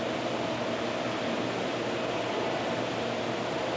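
Steady hum and rush of a fish store's running equipment, the pumps, flowing water and ventilation behind rows of plumbed aquarium tanks, with a faint steady tone.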